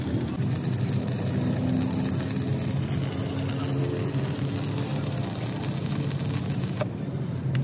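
A machine running steadily, a low drone with a few held tones over a broad hiss. A click comes about seven seconds in, after which the hiss thins.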